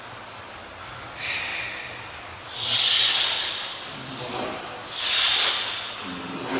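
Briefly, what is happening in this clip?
A man breathing hard and forcefully through his teeth while squatting a 100 kg barbell for high reps.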